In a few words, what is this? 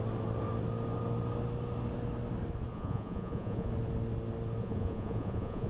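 motorcycle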